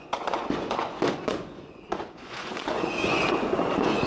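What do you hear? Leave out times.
Fireworks going off all around: a dense, irregular barrage of firecracker bangs and crackling rocket bursts.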